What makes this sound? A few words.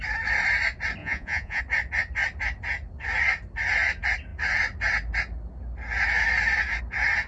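junglefowl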